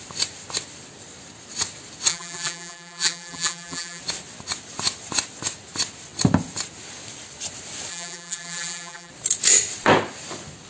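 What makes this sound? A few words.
knife scraping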